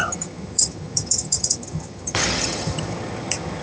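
Fly-tying thread wrapped tightly over craft foam on a hook, making faint, irregular high ticks and clicks as it is pulled under heavy tension.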